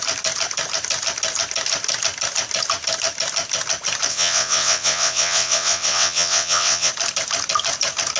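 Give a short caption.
Homemade Stirling engine running with its piston-driven water pump, its crank linkage and pump making a rapid, steady mechanical clicking.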